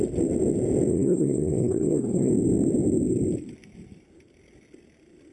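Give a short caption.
Rumble of wind buffeting and tyres on a dirt trail from a mountain bike descending at speed, with a few light rattling clicks and a thin high whine.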